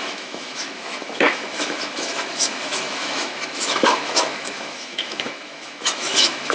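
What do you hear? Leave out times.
Cotton fabric rustling and rubbing softly as it is folded and creased by hand.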